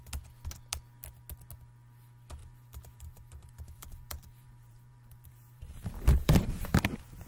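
Keystrokes on a computer keyboard typing a search query: scattered single clicks, then a louder flurry of knocks about six seconds in as the query is finished and entered.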